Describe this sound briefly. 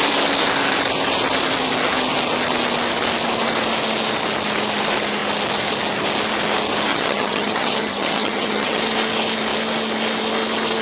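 Racing motorcycle engine pulling hard at high revs, with heavy wind rush on the onboard microphone.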